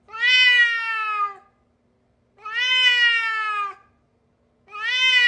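A cat meowing: two long, drawn-out meows, each sliding down in pitch at the end, then a third beginning near the end.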